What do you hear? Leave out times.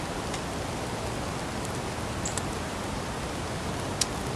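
Small tinder fire burning in a metal dish: a steady hiss with several sharp crackles and pops scattered through it.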